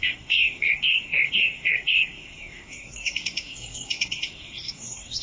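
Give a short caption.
Birds calling.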